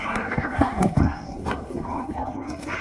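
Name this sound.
children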